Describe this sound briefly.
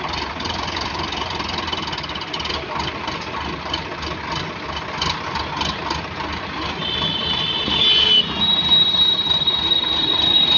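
Indo Farm 3065 DI tractor's diesel engine running steadily as the tractor moves with a mounted seed drill.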